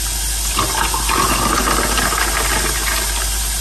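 Star fruit drink poured from a glass pitcher into a tall glass of ice cubes. The pour runs steadily from about a second in until shortly before the end.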